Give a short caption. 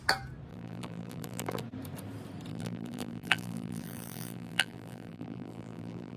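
Shop rag rubbing over a lawnmower's metal drive axle in repeated bursts, wiping gummed grease out of the axle's key groove.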